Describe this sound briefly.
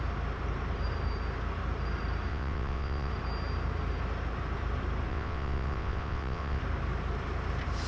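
Low, steady rumble of a truck's diesel engine heard from inside the cab.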